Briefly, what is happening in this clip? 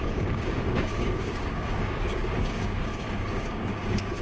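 Steady riding noise from a bicycle on an asphalt road, tyre rumble and wind on the action camera's microphone, with a thin steady whine above it.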